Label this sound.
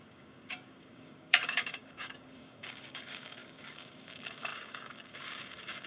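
camp stove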